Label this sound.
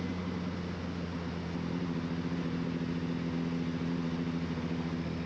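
motorcycle engine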